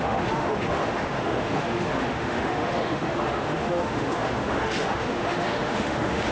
Siwei St., Yonghe Dist., New Taipei City - In the market
In the market, Sony ECM-MS907, Sony Hi-MD MZ-RH1